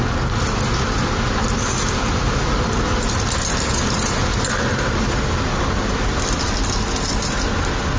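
Egg-shaped makeup sponge pressing foundation onto skin: faint, soft crackly rustles that come in short spells, over a steady low room hum.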